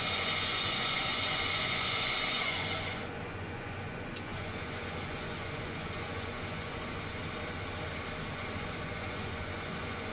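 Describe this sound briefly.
EMS 7000SMZ2 vibrating microtome running automatically in repeat mode, its motors giving a steady hum and whine as the vibrating ceramic blade sections an agarose block.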